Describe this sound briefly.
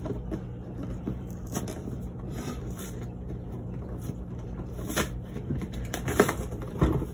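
Cardboard packaging being handled and pried open by hand: irregular rustles, scrapes and sharp taps of cardboard.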